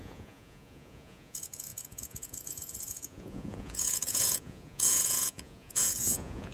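SK X-Frame ratcheting wrench being swung back and forth, its fine-toothed, six-pawl ratchet giving a fast, fine clicking buzz. It makes one longer run about a second in, then five short strokes about a second apart, a sound the reviewer calls super smooth.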